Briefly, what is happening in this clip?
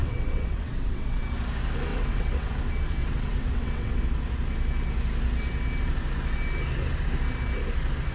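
Truck's diesel engine running steadily under a reversing alarm.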